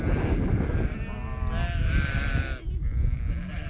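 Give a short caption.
Sheep bleating several times in wavering calls, over heavy wind rumble on the microphone.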